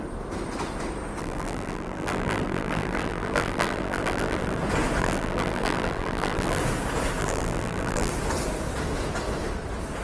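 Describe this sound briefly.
New York City subway train running through the station, its wheels clicking over the rail joints.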